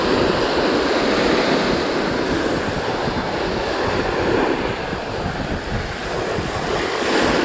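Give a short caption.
Surf breaking and washing up the sand.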